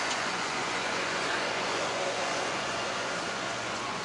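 Steady outdoor street ambience: an even hiss of road traffic on a nearby street, with no single vehicle standing out.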